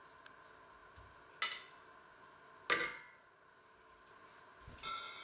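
Kitchen knife set down into a stainless steel colander: a sharp knock, then about three seconds in a loud metal clang that rings briefly, and near the end a softer metallic ring.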